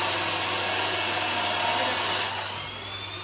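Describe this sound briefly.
Steel tube pieces clanking sharply several times.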